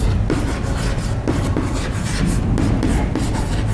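Chalk writing on a chalkboard: faint scratching with a series of light taps as a word is written out by hand.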